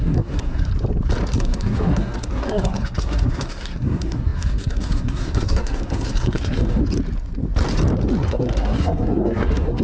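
Electric mountain bike riding fast down a dirt jump trail, heard from a handlebar-mounted camera: wind buffeting the microphone, tyres rolling on dry dirt, and the bike rattling and knocking over bumps and landings.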